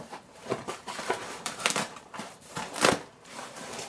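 Cardboard shipping box being opened by hand: tape pulled loose and the flaps pulled open. A run of irregular scrapes, rips and crinkles, the loudest about three seconds in.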